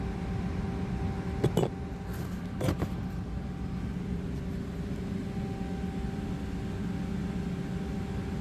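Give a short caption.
Press brake running with a steady, pitched machine hum.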